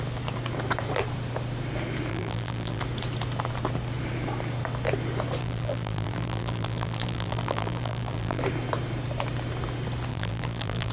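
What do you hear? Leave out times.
Young jackrabbit suckling milk from a plastic feeding bottle: a run of small sucking clicks and smacks.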